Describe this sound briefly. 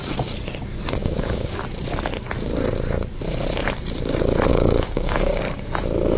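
Cornish Rex cat purring loudly.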